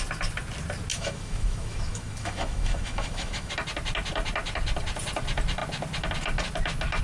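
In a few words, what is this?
screwdriver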